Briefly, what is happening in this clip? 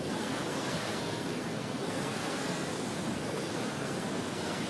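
Small river waves washing onto a muddy shore, with wind on the microphone.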